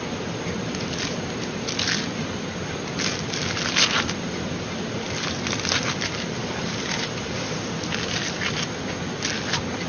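Short bursts of rustling and crackling, about seven of them at irregular intervals, over a steady background hiss.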